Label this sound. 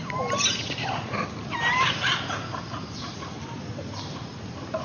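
animal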